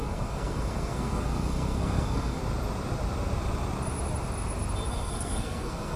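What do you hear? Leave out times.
Riding a Honda scooter through city traffic: steady wind rush over the microphone and road noise, with engine sound rising and falling in pitch a couple of times.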